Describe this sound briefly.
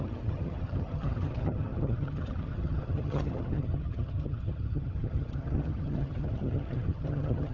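Wind rushing over an action camera's microphone while a mountain bike rolls along a dirt trail, with steady tyre rumble and scattered knocks and rattles from the bike over bumps.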